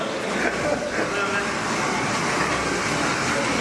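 Water splashing and churning as people thrash about in a swimming pool, with voices talking over it.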